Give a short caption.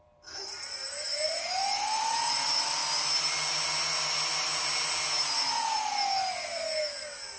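Four ducted propeller fans driven by 980KV brushless drone motors with 6040 propellers, run under potentiometer control.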